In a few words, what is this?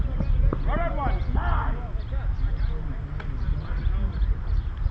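softball bat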